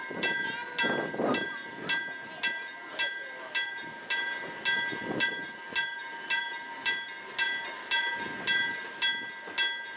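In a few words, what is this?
level crossing bell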